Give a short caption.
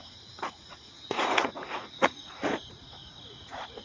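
Footsteps scuffing on dirt at irregular intervals, over a steady high-pitched insect trill.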